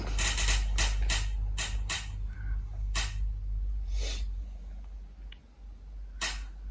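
A steady low hum with a scatter of short, irregular rustling noise bursts, most of them in the first half.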